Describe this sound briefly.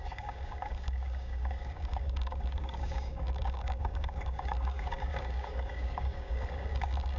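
Bicycle riding fast along a dirt forest trail: a steady low rumble of tyres and air on the microphone, with scattered rattling clicks as the bike goes over bumps.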